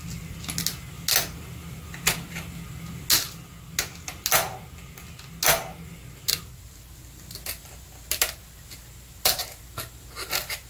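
Hobby knife blade cutting and prying into hardened glue around a tiny servo set in a foam wing: irregular sharp clicks and short scrapes, the loudest about halfway through.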